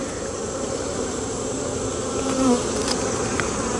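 Honeybees buzzing in a steady hum over an opened hive, with one bee's buzz standing out briefly as it passes close a little past halfway. The bees are a little antsy at having the hive opened.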